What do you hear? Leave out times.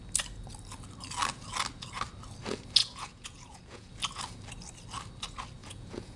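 Thin slab of ice being bitten and chewed: many irregular sharp crunches and crackles as the ice breaks between the teeth, a few of them louder than the rest.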